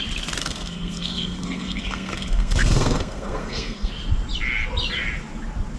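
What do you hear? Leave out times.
Birds calling at a bird table, with assorted high chirps.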